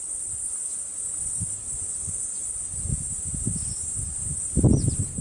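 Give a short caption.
Steady high chirring of insects such as crickets.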